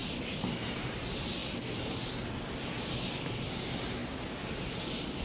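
Chalkboard eraser rubbing across a chalkboard in repeated strokes, a faint hissing rub, wiping off chalk writing.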